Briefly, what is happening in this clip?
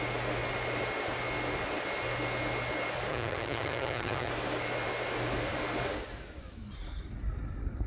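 Roborock S7 MaxV Ultra dock's self-empty fan running loud and steady with a thin high whine, sucking debris out of the docked robot's dustbin.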